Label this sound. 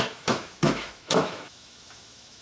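mallet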